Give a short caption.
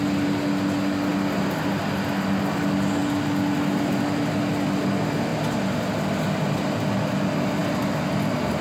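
Olive oil mill machinery running steadily: a loud, even mechanical din with a low hum through it.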